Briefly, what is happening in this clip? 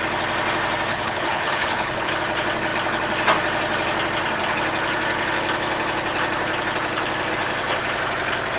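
Compact tractor's engine running steadily while pulling on a strap tied to a large log.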